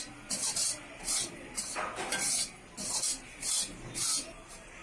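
A flat spatula scraping and stirring besan (gram flour) as it roasts in a little oil in a metal kadhai, in quick repeated strokes about two a second.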